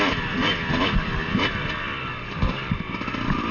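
Dirt bike engine revving up and down as it is ridden along a dirt track, with a few sharp knocks in the second half.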